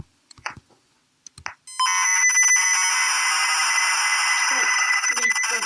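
Three keyboard clicks as a LOAD command is typed, then, about two seconds in, the harsh, buzzing screech of a ZX Spectrum program loading from cassette tape. It runs steadily and stops just before the end.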